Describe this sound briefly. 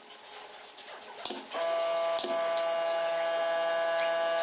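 Sharp clicks and taps from a plastic edge-banding strip being bent and pressed around the rim of a round wooden tabletop.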